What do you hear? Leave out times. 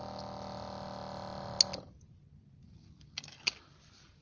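Electric pump of a Maruyama Kiri Taishō rechargeable sprayer running with a steady hum while water jets from the lance, which has no nozzle cap.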